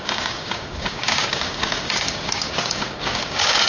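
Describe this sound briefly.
Airsoft rifles firing in rapid bursts of clicks and snaps.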